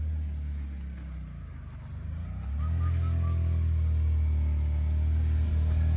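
Motorcycle engine running as a trail bike rides up a dirt track toward the listener, dipping briefly and then growing louder from about two and a half seconds in as it approaches.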